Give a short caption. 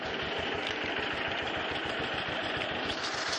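A 1949 John Deere Model B's two-cylinder engine pulls the tractor along in fourth gear, firing in rapid, even beats. It is running strongly now that its magneto timing has been set right.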